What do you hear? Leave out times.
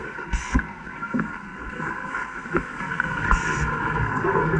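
Underwater sound heard through a camera housing: a steady hum and low rumble.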